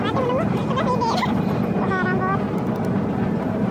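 High-pitched, sped-up voices chattering in short bursts, the footage played at double speed, over a steady background rumble.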